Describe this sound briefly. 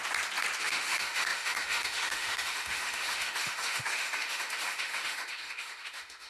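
Applause from the audience and panel.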